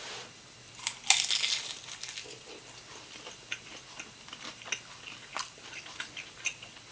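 A person biting into a crisp pan-fried gyoza wrapper wrapped around a sausage, then chewing it with small crunches and mouth clicks. The loudest crunch comes about a second in.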